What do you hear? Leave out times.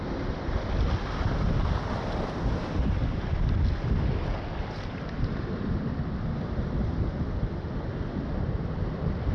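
Surf washing over a kelp-covered rocky reef, a steady rushing noise, with wind buffeting the microphone.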